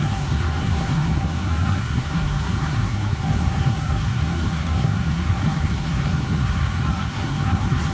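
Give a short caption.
Steady low machine rumble with a constant high whine over it, the running fans and equipment of a restaurant kitchen, with a few faint clicks.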